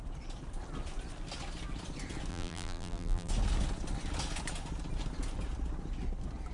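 Small trucks' engines running at low speed, with rattling and clicking over a heavy, steady low rumble.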